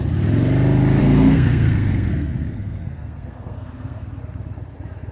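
Harley-Davidson Dyna Street Bob V-twin with Vance & Hines Straight Shots slip-on mufflers accelerating hard, loudest about one and a half seconds in. About two and a half seconds in it eases off the throttle and settles to a quieter, steady lope.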